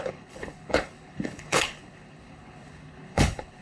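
Plastic snap-lock food-storage containers being handled and set down on a countertop and on one another: four sharp plastic clacks, the loudest a little under two seconds in.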